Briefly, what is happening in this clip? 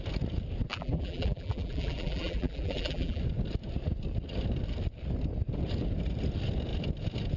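Mountain bike descending fast on a loose dirt and gravel trail: a constant rumble of tyres on dirt and wind on the action-camera microphone, broken by frequent knocks and rattles from the bike.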